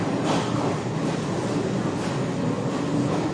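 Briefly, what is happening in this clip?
Passenger train coaches running on the rails, heard from aboard: a steady rumble of wheels on track with a few sharp clacks as the wheels cross rail joints.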